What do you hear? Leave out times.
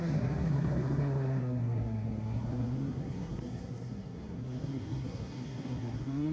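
Pickup truck engine revving hard while the truck drifts, its pitch rising and falling again and again in quick bursts of throttle.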